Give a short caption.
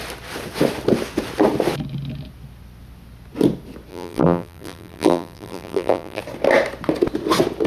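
A parcel being unpacked by hand: cardboard and tape tearing.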